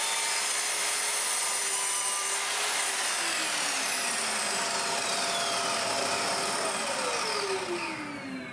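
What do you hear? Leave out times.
Evolution R210SMS sliding mitre saw with a multi-material blade starting up with a rising whine.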